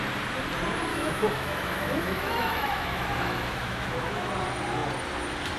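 Indistinct talking, with a word spoken about halfway through, over a steady background din.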